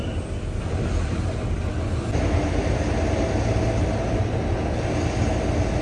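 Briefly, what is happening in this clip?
Steady low rumble of a moving city bus, heard from inside the cabin: the diesel engine running with road and body noise.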